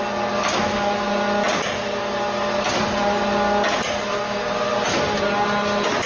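Mattison surface grinder running: a steady motor hum with a brief swish repeating about once a second.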